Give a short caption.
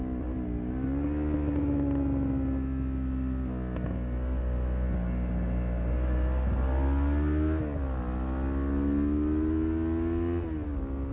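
1993 Suzuki GS500E's air-cooled parallel-twin engine through a Takkoni slip-on exhaust with dB-killer, heard from on the bike while riding.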